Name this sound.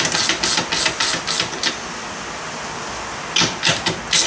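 ratchet wrench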